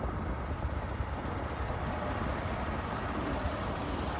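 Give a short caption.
Class 43 HST diesel power car, with its MTU V16 engine, running past at low speed.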